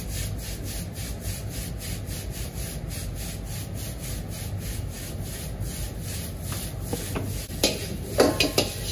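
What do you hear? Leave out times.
Fried rice tossed in a wok over a gas wok burner: a steady rhythm of rice sliding and scraping across the pan over the burner's low, steady rumble.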